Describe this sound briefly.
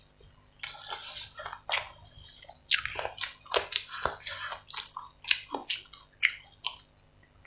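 Close-miked mouth sounds of a man eating grilled chicken.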